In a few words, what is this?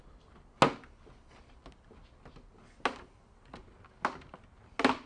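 trunk spoiler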